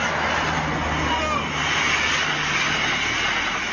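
A motor vehicle's engine running, a steady low hum under traffic noise.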